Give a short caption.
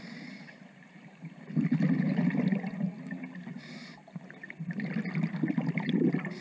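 Scuba diver's regulator breathing underwater.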